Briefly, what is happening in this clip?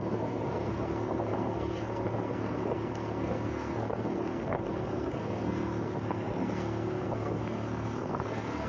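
Outboard motor of a small metal motorboat running steadily at speed through choppy water, with water splashing against the hull and wind buffeting the microphone.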